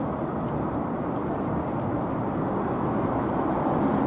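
Ex-JR 107 series electric train (Jōshin Electric Railway 700 series) moving past: a steady low rumble, with a faint hum rising above it near the end.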